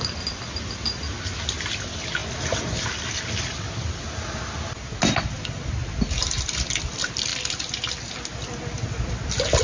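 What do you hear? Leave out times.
Buttermilk poured from a bottle into a cooking pot, a stream of liquid splashing in several pours.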